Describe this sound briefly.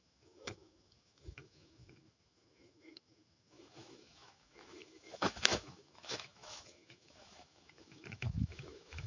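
Footsteps crunching and rustling through dry weeds and debris.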